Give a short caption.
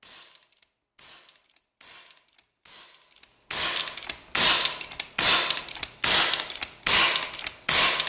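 FX Impact PCP air rifle firing shot strings.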